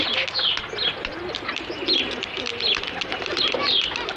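Birds chirping, with low cooing calls and many short, sharp clicks scattered through it.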